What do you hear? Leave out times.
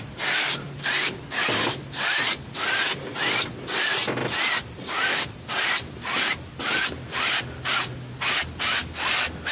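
A 2-inch paint brush swept back and forth across a canvas to blend clouds.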